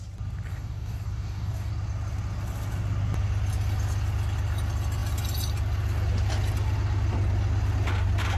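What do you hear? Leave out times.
Heavy truck engine idling steadily with a deep low rumble, while steel tow chains clink and rattle now and then as they are handled.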